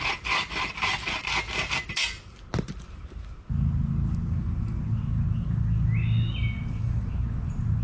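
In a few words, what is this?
hand saw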